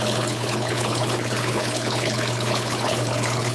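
Water splashing and spraying out of PVC plumbing into an aquarium and a flood-and-drain grow bed as the grow bed fills, over a steady low hum from the running water pump.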